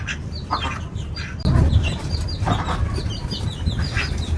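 Young chicks cheeping: many short, high peeps repeating, with a low steady rumble from about one and a half seconds in.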